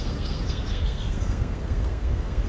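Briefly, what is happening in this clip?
Songbirds singing over a steady low background rumble.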